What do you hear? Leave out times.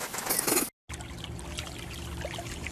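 A cat digging and scratching in a litter tray, the litter granules rattling and scattering in a dense run of small clicks.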